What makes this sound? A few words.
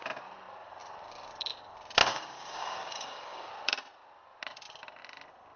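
pistol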